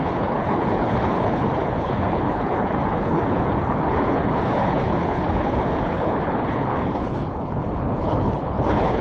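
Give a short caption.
Heavy wind rush on the microphone of a paraglider in flight.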